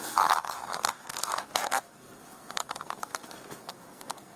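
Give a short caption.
Footsteps crunching in snow.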